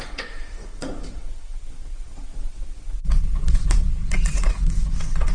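Scattered light metal clicks as a hand spanner wrench turns the threaded gland nut out of a hydraulic cylinder. About three seconds in, a steady low hum starts abruptly and keeps going.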